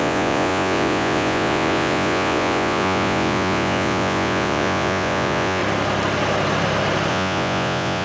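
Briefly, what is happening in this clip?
Tractor engine running at a steady speed with a mounted pneumatic precision seeder, a constant hum under an even hiss.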